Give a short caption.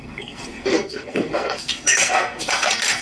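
Chopsticks and tableware clinking and scraping against bowls and plates.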